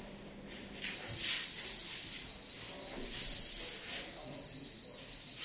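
Fire alarm panel buzzer sounding one steady high-pitched tone that starts about half a second in: the panel has gone into fire alarm after an alarm was triggered on the ground floor.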